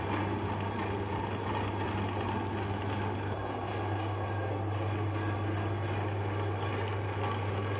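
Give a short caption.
Electric meat grinder running steadily with a low motor hum as chocolate ice cream bars are fed through it and pushed out of the grinder plate.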